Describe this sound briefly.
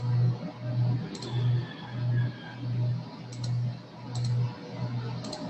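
Computer mouse clicking several times at irregular intervals, faint, over a low hum that pulses evenly.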